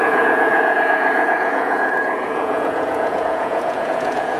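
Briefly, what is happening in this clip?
Large-scale model diesel locomotive hauling a freight train past on garden railway track.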